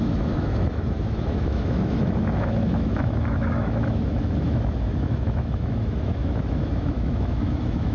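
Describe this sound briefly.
KTM RC 390's single-cylinder engine running hard at speed, its pitch rising and falling again and again as it revs through the gears, with heavy wind noise on the microphone.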